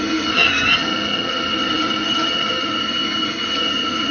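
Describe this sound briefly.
Radio-controlled Hitachi 870 model excavator's motors whining steadily.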